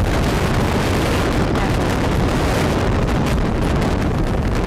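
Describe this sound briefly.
Strong wind buffeting the phone's microphone: a loud, steady rumble and roar.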